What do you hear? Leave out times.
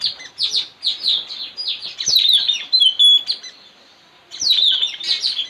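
Blue-rumped parrots (nuri tanau) calling in bouts of rapid, high-pitched chirping chatter. A few short single calls come first.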